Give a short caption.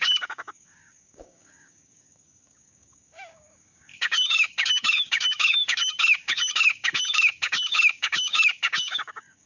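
Female grey francolin (desi teetar) calling.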